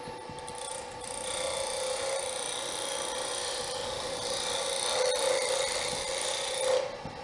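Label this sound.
wood lathe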